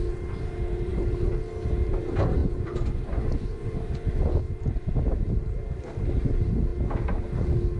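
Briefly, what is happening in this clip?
A boat's engine droning steadily.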